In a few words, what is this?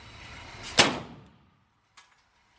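pistol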